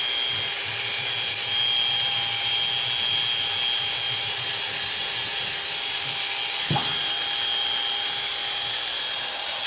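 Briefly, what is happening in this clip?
Electric hair clippers running with a steady buzzing hum as they cut hair.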